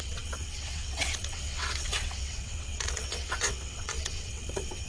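A few light clicks and knocks, as of parts and tools being handled, over a steady low hum.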